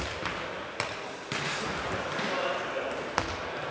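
Football-tennis ball hitting feet and the wooden sports-hall floor, a handful of sharp thumps echoing in the large hall, the loudest about three and a half seconds in, with players' voices in between.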